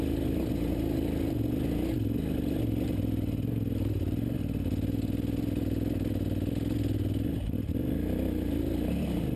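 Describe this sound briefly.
KTM 950 Adventure's V-twin engine running as the motorcycle rides a rocky dirt track, its pitch rising and falling with the throttle several times. There are occasional clattering knocks from the bike going over stones.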